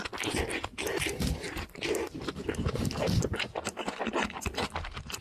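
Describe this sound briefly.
Close-miked mukbang eating: crunching bites and chewing of fried food and a burger dipped in cheese sauce, with a couple of short pauses.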